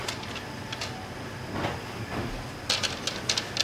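Handling noise of a ruler being laid down and slid over carpet: soft rustling, with scattered small clicks and a quick run of light clicks and taps about three seconds in.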